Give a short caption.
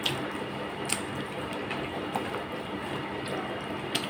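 Eating sounds: a hand squishing and mixing cooked rice with wet fish curry in a plate, with chewing, making a steady soft wet squelching dotted with small clicks.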